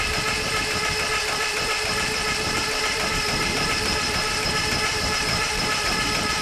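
Lycoming O-320 aircraft engine being spun by its SkyTech electric starter with spark plugs out, so there is no compression and no firing: a loud, steady starter whine at one even pitch with a mechanical drone underneath. The cranking drives the oil pump to prime the oil system and bring up oil pressure.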